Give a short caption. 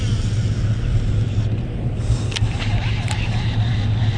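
Steady low rumble throughout, with a few light, sharp clicks from a baitcasting reel being handled.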